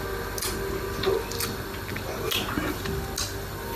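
Three sharp, faint clicks, irregularly spaced about a second apart, with a couple of fainter ticks between them.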